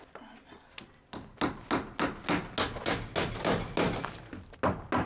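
Hammer driving nails into wooden siding boards: a steady run of sharp, ringing blows, about three a second, starting about a second in.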